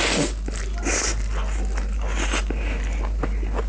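Close-miked eating of chow mein noodles: a loud burst of mouth noise as the forkful goes in just after the start, then two shorter chewing sounds about a second and two and a half seconds in.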